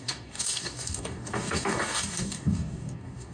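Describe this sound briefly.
Handling noise from a steel tape measure and a power cord's plastic plug: scattered sharp clicks and short light rattles.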